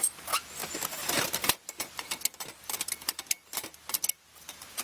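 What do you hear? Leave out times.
Stainless steel parts of a Montbell Compact Fire Pit clinking, rattling and tapping against each other and against a metal can as the fire pit is emptied of ash and folded up. The clinks come irregularly.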